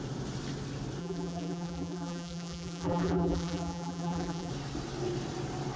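Hot water running steadily from a tap into a plastic container in a stainless steel sink, filling it. About two and a half seconds in there is a brief louder knock and splash as a can of malt extract is set into the water.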